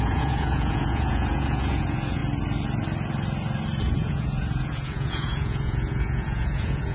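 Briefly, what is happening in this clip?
A car running steadily, engine and road noise without any speech.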